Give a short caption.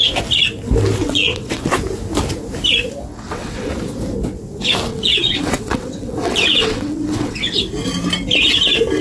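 Small birds chirping in short, separate chirps, often in quick pairs or threes, throughout.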